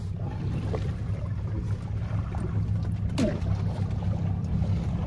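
Outboard motor idling steadily with a low hum. About three and a half seconds in there is one brief sharp sound.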